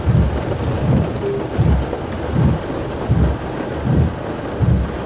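Rain and road noise inside a moving car, with a regular low thump about every three-quarters of a second.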